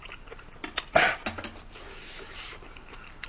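Mouth sounds of a man eating kimchi stew: scattered soft clicks, with a short, loud breathy noise about a second in.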